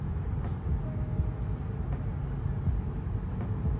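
Steady low cabin noise of an Airbus A220-300 airliner in flight, the airflow and engine noise heard from a passenger seat, with a few faint clicks.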